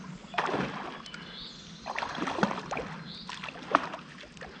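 A large hooked trout thrashing at the water surface on the line, making several irregular splashes, the loudest about four seconds in.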